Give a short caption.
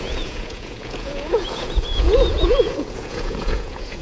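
Mountain bike riding with rumbling wind and trail bumps on the helmet or bike camera.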